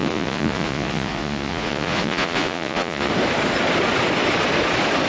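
Steady rushing of a shallow, rocky mountain river as a car crosses through it.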